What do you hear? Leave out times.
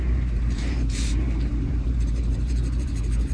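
Graphite pencil scratching softly on a small paper tile as it lays in shading strokes.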